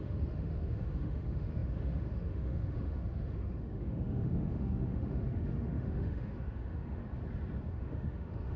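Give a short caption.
Steady low rumble of a moving vehicle, with no clear break or change.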